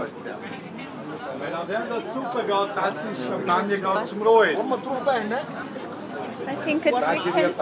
naschmarkt, vienna, austria - saturday, afternoon, walk